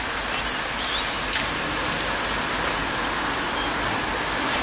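Distant diesel locomotives approaching, a low drone slowly growing louder under the outdoor background hiss. A few faint bird chirps come early on.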